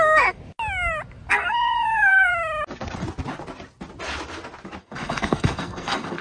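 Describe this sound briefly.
A puppy whimpering.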